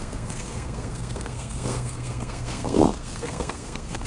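A nylon compression stuff sack packed with an air mattress being cinched down by hand, its straps pulled tight with faint scuffing, and one short straining grunt about three seconds in.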